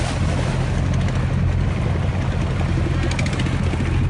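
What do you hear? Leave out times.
A boat's engine running steadily with a low drone, heard from on board as the boat cruises along.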